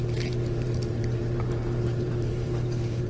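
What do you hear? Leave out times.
Crumbled bacon being sprinkled by hand onto a soft tortilla taco: a few faint, soft taps and patters, over a steady low hum.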